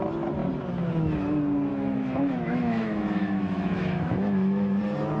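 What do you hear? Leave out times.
BMW E36 M3 drift car, tuned to 381 hp, its engine revving up and dropping back again and again as it drifts through the corners.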